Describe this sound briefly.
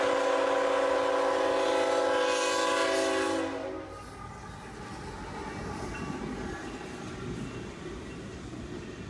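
CSX freight locomotive's air horn sounding for the grade crossing.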